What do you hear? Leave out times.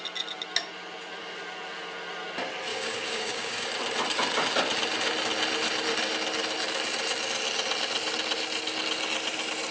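Power tool running steadily on wood, with a busy, rapid mechanical sound.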